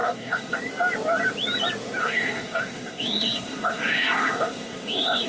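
Caspian terns calling: a juvenile begging with repeated high, thin whistles that rise and fall, about once a second, over a busy run of shorter, lower notes, with a harsh rasping call about four seconds in.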